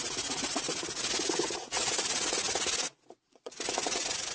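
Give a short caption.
Sanding gold paint off the face of a wooden decking board with routed lettering.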